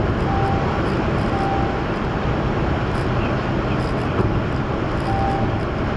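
Steady wind and tyre noise inside an Audi A8's cabin while it is driven at speed on the highway.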